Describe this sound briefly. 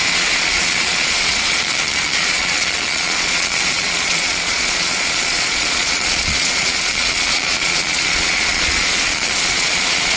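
Steady rain falling.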